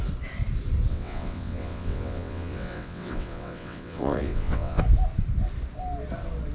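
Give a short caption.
A volleyball rally.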